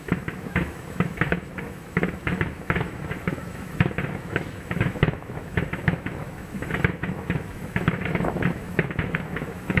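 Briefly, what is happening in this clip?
Aerial fireworks shells bursting in a rapid, irregular barrage.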